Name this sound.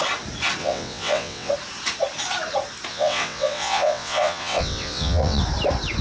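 chicken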